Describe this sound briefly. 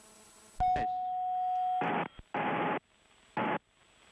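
Cockpit radio and intercom audio in a Cessna 172: a steady low hum.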